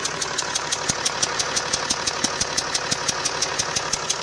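Mercedes CDI diesel engine idling with a sharp, rapid, regular ticking, about eight ticks a second: injector blow-by, combustion gas escaping past a failed injector seal ring, the fault known as 'black death'.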